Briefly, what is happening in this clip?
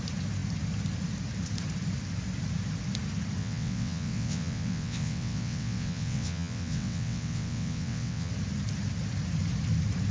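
Steady rain ambience: an even hiss of rain over a continuous low rumble, with scattered light ticks.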